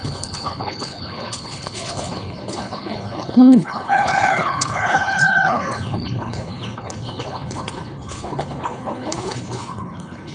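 A rooster crows once in one long call beginning about three and a half seconds in, right after a brief loud low sound; softer chicken clucking and small clicks are heard around it.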